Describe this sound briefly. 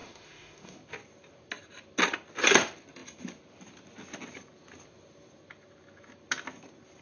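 Plastic prop gun parts being handled and taken apart: scattered clicks and knocks, with a few louder bursts of rattling and clattering as shell pieces are pulled off, slid together and set down.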